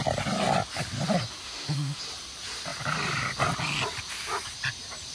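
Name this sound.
dog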